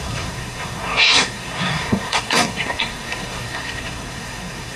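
A person eating spicy instant ramen noodles from chopsticks: one short slurp about a second in, then two sharp clicks a little after two seconds.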